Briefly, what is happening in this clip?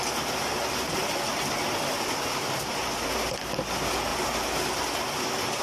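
Steady rain hiss on a corrugated metal roof.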